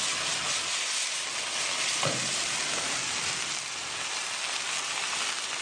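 Meat frying in hot oil in a pan over a wood fire: a steady sizzle, with a single pop about two seconds in.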